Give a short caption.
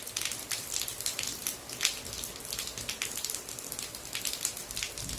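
Rainwater falling from the eaves of a traditional Korean tiled-roof temple hall in steady rain: dense, irregular drips and splashes over the hiss of the rain.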